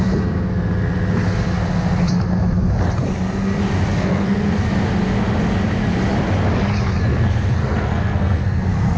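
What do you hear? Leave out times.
Snowmobile engine running under way.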